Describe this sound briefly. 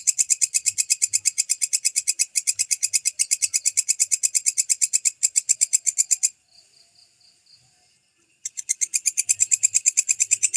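Walang kecek katydid (bush cricket) calling.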